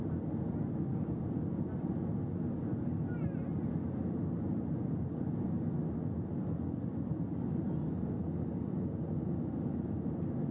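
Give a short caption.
Steady cabin noise inside an Airbus A319 in its climb after takeoff, heard from a window seat over the wing: the engines' low rumble mixed with the rush of air along the fuselage.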